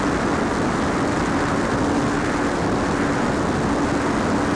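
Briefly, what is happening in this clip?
Radio-controlled plane's pusher propeller and motor running at a steady throttle, picked up by an onboard camera. It sounds as one held hum-like tone under rushing airflow noise.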